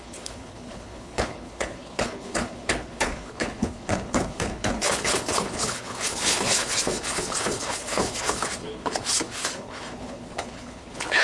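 A thick wet seasoning paste being mixed in a stainless steel hotel pan: a steady run of knocks against the pan at about three a second, with wet squelching between them. Near the end comes a short crinkle of plastic cling film being pulled over the pan.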